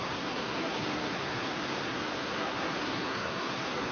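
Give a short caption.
Steady heavy rain pouring in a thunderstorm.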